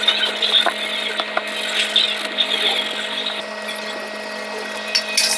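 Graphite pencil scratching on paper in short shading strokes, thinning out about halfway through, with two sharp clicks near the end. A steady low electrical hum runs underneath.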